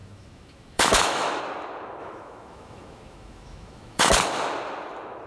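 Two pistol shots about three seconds apart, each a sharp crack followed by a long echo dying away over about a second and a half.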